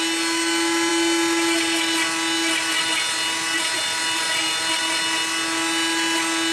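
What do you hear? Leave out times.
Hammer pen-style electric micro-motor sander with a small sanding drum, running with a steady high whine as it sands EVA foam to take off glue marks.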